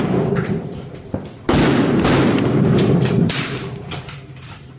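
AR-15 rifle shots fired close by: two loud shots about half a second apart, the first about one and a half seconds in, each with a long echo. Fainter gunshots from other shooters on the range pop throughout.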